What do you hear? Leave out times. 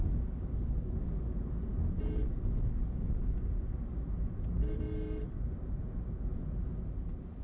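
Steady road and engine noise of a car driving at highway speed, heard from inside the cabin with a heavy low rumble.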